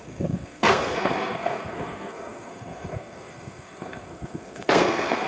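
Two aerial fireworks shells bursting, about four seconds apart, each a sharp bang followed by a rolling echo that fades over a second or so.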